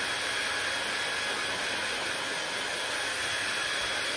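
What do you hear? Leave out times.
Handheld hair dryer running steadily on one setting: a constant rush of blown air with a faint steady high whine from its motor.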